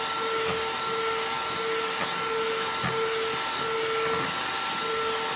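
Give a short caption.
Electric hand mixer running steadily, its beaters whipping heavy whipping cream in a plastic bowl as the cream thickens: a steady motor whine over a hiss.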